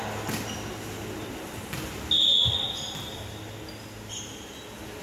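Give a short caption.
Indoor volleyball rally: sharp slaps of hands and arms striking the ball at irregular intervals.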